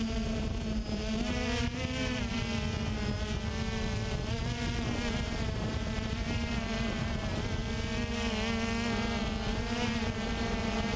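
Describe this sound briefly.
DJI F550 hexacopter's six brushless motors and propellers buzzing in flight, heard from the GoPro mounted on the craft, the pitch wavering up and down as the motors change speed.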